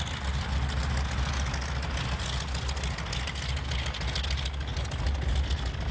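Ford Tri-Motor's three radial engines running steadily with a deep, low drone as the plane taxis.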